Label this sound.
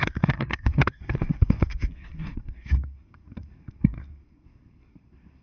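airsoft clatter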